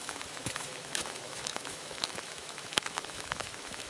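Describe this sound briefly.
Rain falling, with many sharp drop clicks close to the microphone over a steady hiss.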